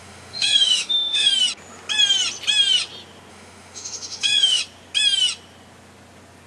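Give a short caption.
Blue jays calling.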